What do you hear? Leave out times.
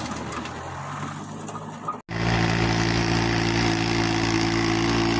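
Diesel engine of a VST Shakti mini tractor running under steady throttle while working a rotary tiller, a steady even drone.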